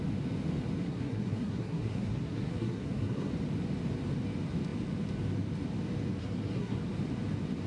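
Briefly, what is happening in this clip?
Cabin noise inside a Boeing 737-800 on final approach: the steady rush of airflow and the CFM56-7B engines at approach power, with a faint steady tone.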